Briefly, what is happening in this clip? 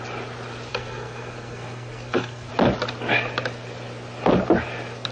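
Axe blows on a black spruce driftwood log being split: a series of sharp wooden knocks at uneven intervals, some in quick pairs, over a steady low hum.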